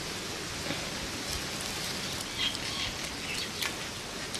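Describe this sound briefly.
Small birds chirping outdoors.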